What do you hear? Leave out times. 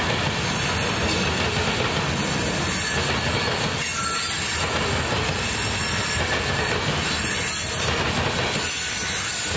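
Freight train of covered hopper cars rolling past, its wheels rumbling and clattering on the rails without a break.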